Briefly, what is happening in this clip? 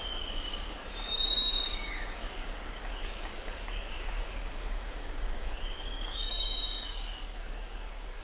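Several wild birds singing and calling.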